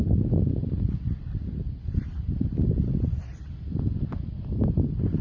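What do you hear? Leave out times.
Uneven low rustling and rumbling close to the microphone as a gloved hand breaks up clods of damp ploughed soil and handles a freshly dug copper coin.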